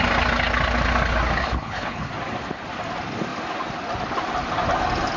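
Class V 65 diesel-hydraulic locomotive's engine running as the locomotive moves off along the track. A deep low rumble drops away about one and a half seconds in, and the engine sound gets a little quieter.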